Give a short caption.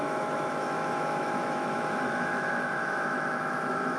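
CNC lathe cutting a metal part: a steady whine of several tones from the spindle and drives over a faint hiss.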